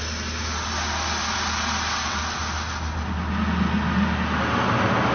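Automatic car wash's spot-free rinse spraying water onto the car, heard from inside the cabin as a steady hiss that grows louder over the last couple of seconds. Under it runs a low steady hum that fades out about four and a half seconds in.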